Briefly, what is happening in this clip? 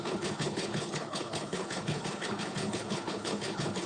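CNY E900 computerized embroidery machine stitching a design: rapid, even needle strokes over a motor whine that shifts in pitch now and then.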